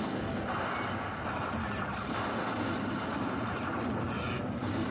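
Lightning Link Magic Pearl slot machine tallying a Hold & Spin bonus win, its payout sounds playing over steady casino-floor din.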